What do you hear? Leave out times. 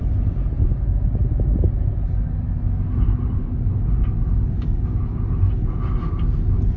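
Steady low rumble of a car driving slowly, its engine and road noise heard from inside the cabin.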